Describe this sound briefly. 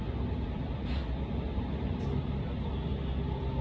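Electric train running along the track, heard from the driver's cab.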